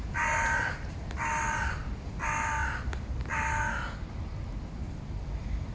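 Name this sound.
bird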